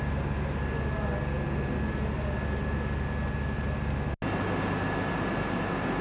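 Steady machine hum with a thin, high steady whine over it, broken by a sudden instant of silence about two-thirds of the way through.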